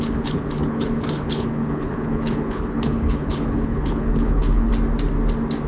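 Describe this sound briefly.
A feather wand cat toy being flicked and waved for a cat to chase, with many irregular light clicks and rustles over a steady room hum.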